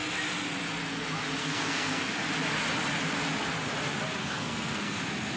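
Dirt-track race cars' engines running together on the track, several engine tones blending into one steady sound.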